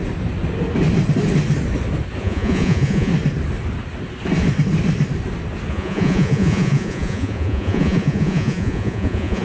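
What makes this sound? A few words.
freight train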